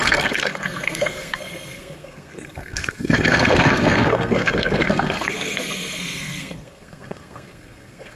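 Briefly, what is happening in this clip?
A scuba diver breathing underwater.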